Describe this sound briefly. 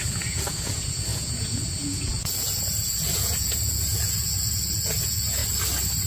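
Insects trilling steadily in high, thin tones, with a few faint taps.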